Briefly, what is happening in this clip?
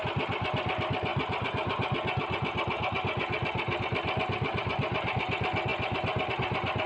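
Boat engine of a motorized outrigger boat (bangka) running steadily under way, a loud fast even chugging that does not change.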